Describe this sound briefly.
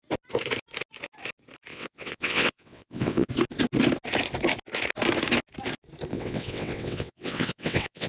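Handling of a clear plastic storage bin, packs of baby wipes and foil sachets: a quick run of sharp clicks and taps on plastic, with stretches of crinkling, rustling packaging.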